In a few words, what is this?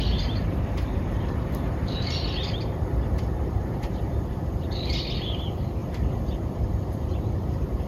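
bird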